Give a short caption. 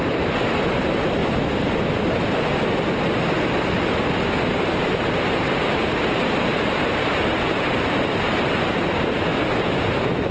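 Steady rush of wind on a wing-mounted microphone over the drone of an Airborne XT Tundra ultralight trike's engine and propeller in level flight.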